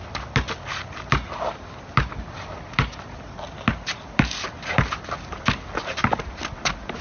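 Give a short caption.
A basketball being dribbled on asphalt.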